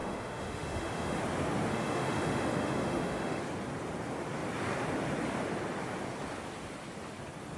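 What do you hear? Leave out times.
Sea surf: waves washing in and out.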